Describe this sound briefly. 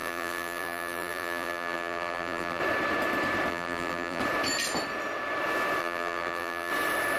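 Metal lathe running with a steady whine.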